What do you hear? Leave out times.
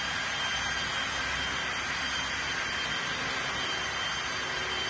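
Multi-blade saw running steadily: a continuous, even machine noise with no breaks or changes in load.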